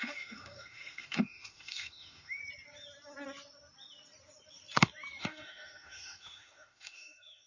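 Knocks of wood on wood as the board of a wooden beehive box is handled: the loudest comes right at the start, with more about a second and a half and about four and a half seconds in. Small birds give short repeated chirps between them, and everything cuts off shortly before the end.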